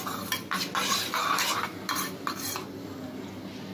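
Metal spoon stirring activated dry yeast in a small stainless steel bowl, giving a run of light, irregular clinks and scrapes against the steel for about three seconds.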